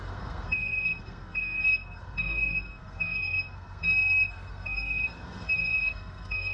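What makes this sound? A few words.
backup alarm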